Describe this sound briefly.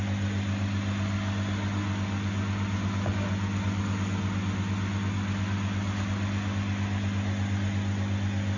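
Steady low hum throughout, with a few faint clicks of small plastic parts and screws as a power-cord plug is taken apart with a screwdriver.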